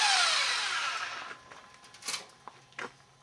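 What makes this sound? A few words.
jigsaw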